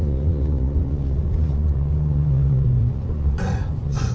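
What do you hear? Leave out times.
Car engine and wet-road tyre noise heard from inside the cabin while driving.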